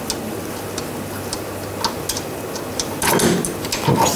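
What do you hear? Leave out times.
Small metallic clicks and taps of a new brake caliper and its guide-pin bolts being handled and threaded in by hand.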